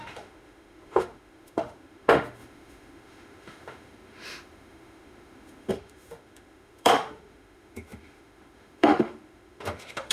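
Wooden kitchen cabinet doors being opened and shut, with mugs and dishes knocking together: a dozen or so sharp knocks and clatters at uneven intervals.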